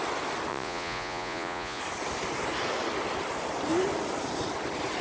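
Sea surf washing onto the shore, a steady rushing noise, with wind buffeting the microphone.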